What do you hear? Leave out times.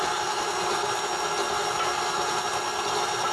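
KitchenAid stand mixer running at a steady speed, its flat beater turning through thick cake batter, with a constant motor hum and faint ticks from the beater.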